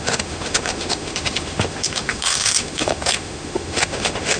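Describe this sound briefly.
A small child biting and chewing raw green radish: crisp crunches as she chews.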